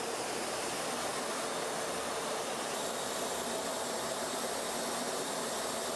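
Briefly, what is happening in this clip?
Steady jet aircraft roar at an even level, with no rise or fall in pitch.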